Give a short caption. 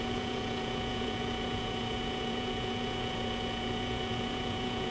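Steady electrical hum and hiss, several constant tones held over an even noise floor without any change.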